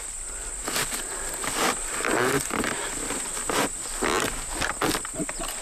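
Twine and dry hay rustling and scraping against the wooden baler as the twine is pulled and twisted tight by hand, in a string of short uneven bursts. A steady high-pitched insect chirring runs underneath.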